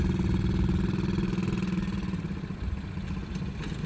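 ATV engine running at a steady pitch while the quad drives slowly; the hum eases off after about two seconds.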